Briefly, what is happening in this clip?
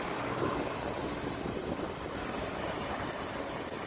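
Jet airliner's engines making a steady rushing noise as it comes down onto the runway and rolls out.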